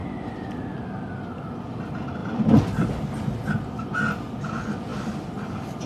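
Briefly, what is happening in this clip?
An electric train humming at a platform.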